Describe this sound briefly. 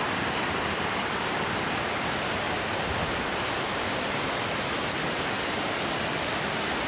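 River water pouring over a low concrete dam, a steady rush of falling water.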